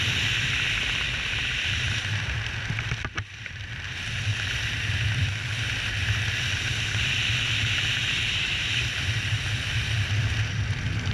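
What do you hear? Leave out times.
Steady wind rushing over the microphone of a camera worn by a skydiver flying under an open parachute canopy, a low buffeting rumble under a constant hiss.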